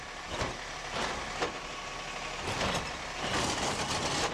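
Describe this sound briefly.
Peterbilt 320 garbage truck with a DaDee Scorpion automated side-loader arm working a curbside collection.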